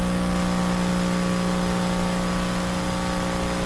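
Steady electrical mains hum with a faint even hiss behind it, from the microphone and sound system.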